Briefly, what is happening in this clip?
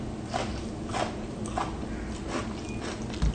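Close-miked eating sounds of hilsa biryani eaten by hand: chewing and many short wet mouth clicks and smacks, with fingers mixing the rice on a steel plate.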